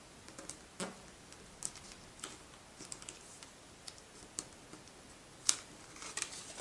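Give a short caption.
Paper being folded and creased by hand: intermittent rustling and crinkling of metallised and drawing-block paper, with scattered short ticks as folds are pressed flat.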